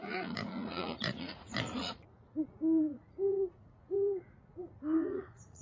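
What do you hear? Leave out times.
A run of different animal calls. First comes a series of sharp clicks with a repeated high note.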